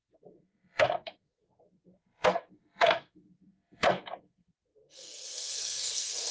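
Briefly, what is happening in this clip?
Small magnetic balls clicking as they snap together, in sharp separate clicks.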